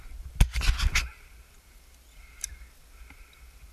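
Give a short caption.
Climbing rope and hardware handled close to a helmet-mounted camera: rubbing and low rumbling.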